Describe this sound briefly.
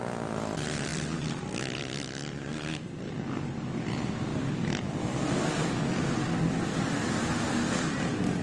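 Racing quad (ATV) engines revving on a dirt motocross track, their pitch rising and falling as the riders accelerate and back off.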